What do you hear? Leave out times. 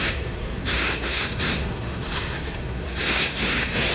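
Aerosol can of hairspray sprayed in a string of about a dozen short hissing bursts.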